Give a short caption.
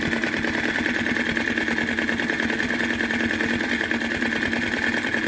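RETROL VE-01 crossbeam vacuum (flame-eater) model engine running on its first run.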